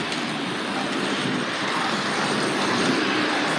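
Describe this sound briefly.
Model trains running on the layout's track: a steady rumbling hiss of motors and wheels on rail, with faint scattered clicks.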